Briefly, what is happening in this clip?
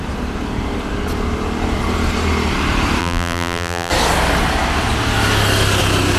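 Road traffic.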